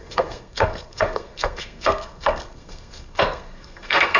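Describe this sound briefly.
Knife chopping cooked chicken on a wooden cutting board.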